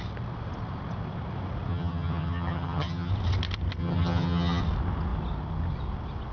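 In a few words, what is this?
wind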